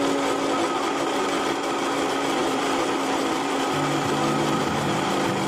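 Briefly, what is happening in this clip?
Electric countertop blender running steadily at full speed, grinding candlenuts, shallots and garlic with a little water into a spice paste.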